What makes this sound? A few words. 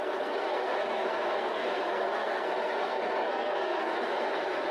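diesel railcar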